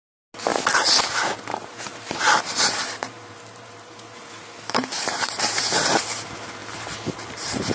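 Handling noises starting about half a second in: rustling, a few knocks and two sharp clicks, as someone moves about and handles the hoses and water container of a camping hot-water boiler.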